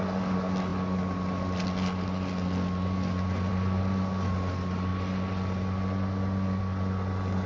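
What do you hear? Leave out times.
Greenworks Pro 60-volt brushless 21-inch cordless push mower running with its blade spinning, cutting grass with the side discharge fitted.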